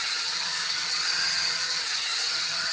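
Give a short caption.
Polaroid PL300 mini quadcopter hovering: a steady high whine from its small motors and propellers.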